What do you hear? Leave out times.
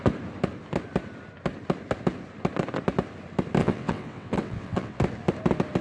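Aerial fireworks launching and bursting in quick succession.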